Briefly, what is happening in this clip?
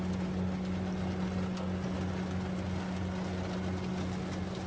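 Brouwer BV138 lawn vacuum running off the PTO of a Kubota B7800 diesel tractor.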